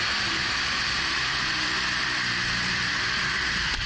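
Top fuel dragster engine at full throttle during a run, heard from the cockpit, holding a loud, near-steady pitch: the sound of the clutch slipping at high RPM on the way down the track.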